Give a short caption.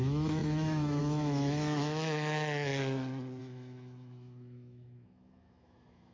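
Snowmobile engine at full throttle accelerating down the ice.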